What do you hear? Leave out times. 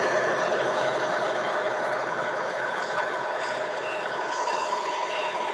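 Sound module of a radio-controlled scale Scania truck playing a steady truck engine running.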